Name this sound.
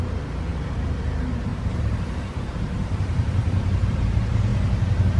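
ambient noise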